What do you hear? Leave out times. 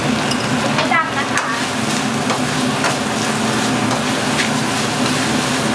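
Noodles sizzling in a hot wok as a metal spatula stirs and scrapes them, with scattered clinks of metal on metal over a steady low hum.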